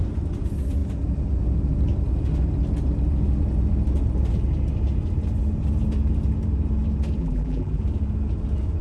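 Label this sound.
knife chopping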